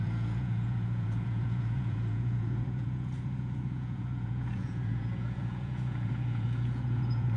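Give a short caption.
Komatsu crawler bulldozer's diesel engine running steadily under load as it pushes soil.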